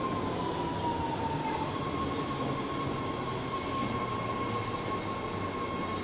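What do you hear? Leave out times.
Six-car Washington Metro train running into the station: wheels rumbling on the rails.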